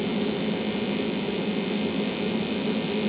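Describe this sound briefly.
TIG welding arc on steel.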